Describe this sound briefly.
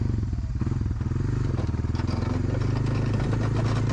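Honda FourTrax 300 ATV's single-cylinder four-stroke engine running under way with the snow plow mounted.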